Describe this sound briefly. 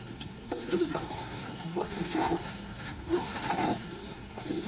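Metal ladle stirring a simmering curry in a metal pot, scraping and knocking against the pot's sides and bottom in irregular strokes, over a steady high hiss.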